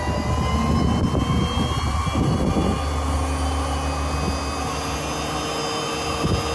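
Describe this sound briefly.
Williams FJ33 turbofan of a Cirrus SF-50 Vision Jet being dry-motored on its starter with no fuel, as fresh water is sprayed into the intake for a compressor rinse.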